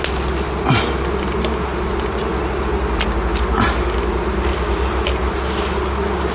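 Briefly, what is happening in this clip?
Honeybees buzzing steadily around their open comb, with a few brief louder buzzes as bees pass close by.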